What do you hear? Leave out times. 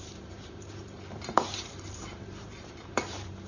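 Stainless steel kitchenware, a tea strainer and spoon, clinking against a steel mixing bowl.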